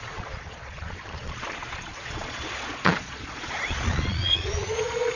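Twin motors and propellers of a radio-controlled model Canadair water bomber flying in low over a lake. From about three and a half seconds in, their whine rises in pitch and then holds steady, over a background of wind and water, with one sharp click about two and a half seconds in.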